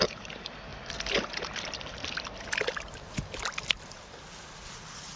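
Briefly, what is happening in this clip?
A keepnet full of roach being tipped into the river: a run of sharp, irregular splashes as the fish slap into the shallow water, with water sloshing and dripping from the mesh.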